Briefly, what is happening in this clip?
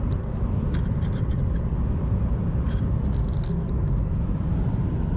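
Steady road and engine rumble of a moving car, heard from inside the cabin.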